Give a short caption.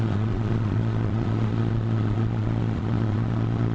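Sinnis Outlaw 125cc motorcycle engine running at road speed, heard from the rider's seat.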